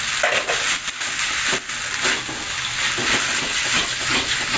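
Rice vermicelli stir-frying in a steel wok: a steady sizzle, with the metal spatula scraping and knocking against the pan several times as the noodles are tossed.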